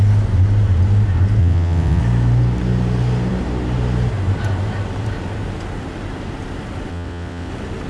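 A car engine running with a steady low hum, which drops back noticeably about halfway through.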